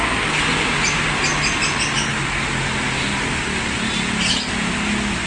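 Steady rain on a flooded street with traffic passing through the water: engines of a bus and motorcycles humming by over the hiss of rain and wet tyres. A few short, high chirps come about a second or two in.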